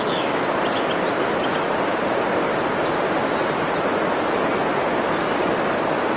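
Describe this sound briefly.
Woodland birds chirping and calling: many short, scattered notes from several small birds.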